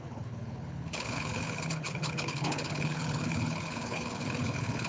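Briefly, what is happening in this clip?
Industrial overlock sewing machine stitching a pico (picot) edge on fabric.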